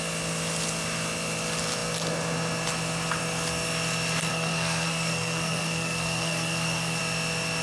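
A steady hum with a thin high whine over it, and a few faint clicks around the middle.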